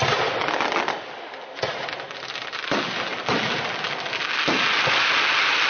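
Aerial fireworks shells going off in a rapid string of sharp bangs about a second apart, running from about four and a half seconds in into a dense, continuous crackle.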